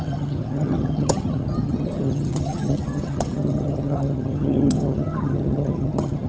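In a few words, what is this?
ball kicks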